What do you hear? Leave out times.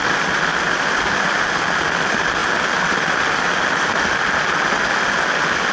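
Steady, even rush of water: rain falling while the swollen river runs.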